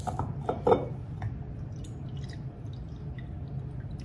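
Glassware and bottles being handled on a granite countertop: a few sharp clinks and taps in the first second, the loudest about a second in, then faint scattered ticks over a low steady hum.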